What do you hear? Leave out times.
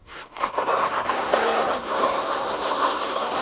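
Steel V-notch trowel scraping thinset mortar across cement board in a run of short strokes.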